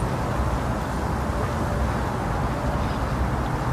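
Steady rain ambience, a dull even rush with a deep rumble underneath and little hiss at the top.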